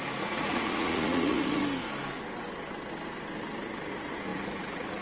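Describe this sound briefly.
Backhoe loader's diesel engine running.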